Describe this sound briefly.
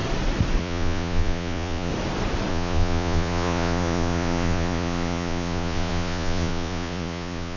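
Gale-driven waves crashing and washing onto a pebble beach, with strong wind rumbling on the microphone.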